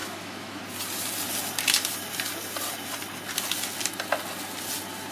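Steady hum and hiss of stall background noise, with a few sharp clicks and taps as the pastry is handled with metal tongs and a paper wrapper: one loud click about two seconds in and a quick cluster a little before the end.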